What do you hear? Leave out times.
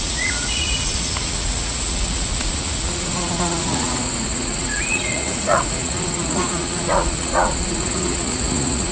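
Steady high-pitched insect buzzing, with about a dozen short sharp chirps scattered through and a few brief rising calls.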